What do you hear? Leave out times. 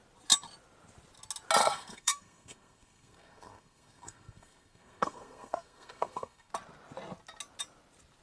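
Scattered clinks and knocks of kitchenware and metal mugs being handled.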